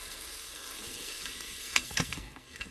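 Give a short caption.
Frozen green beans sizzling steadily in butter and bacon grease in a stainless steel pot.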